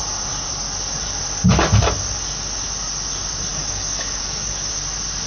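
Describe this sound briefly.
Steady high-pitched hiss of recording room tone.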